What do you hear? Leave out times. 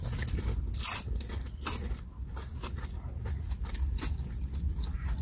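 Close chewing and mouth sounds of people eating a burger and fries, with scattered small clicks and rustles, over a steady low hum.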